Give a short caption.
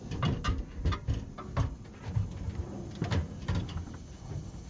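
Knocks, clunks and scrapes as a new aftermarket fuel tank is worked up into place under a car.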